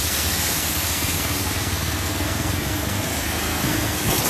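Small engine of a CNG auto-rickshaw running steadily, heard from inside the passenger cab over road noise, with a short hiss near the end.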